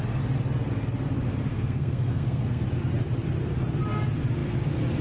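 An engine running steadily with a loud, even low hum. A brief faint higher tone comes in about four seconds in.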